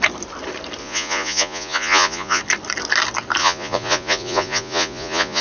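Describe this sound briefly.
Close-miked eating sounds: biting and chewing a Kyochon soy-sauce fried chicken drumstick, with many sharp crackles and clicks from the crisp skin and mouth.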